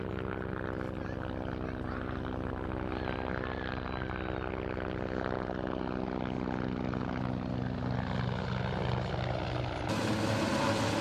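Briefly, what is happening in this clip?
A propeller aircraft flying past, its steady drone slowly falling in pitch.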